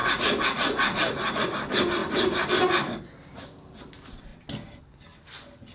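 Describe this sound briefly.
Cabreuva wood being shaped by hand with an abrasive tool, rubbed in fast back-and-forth strokes.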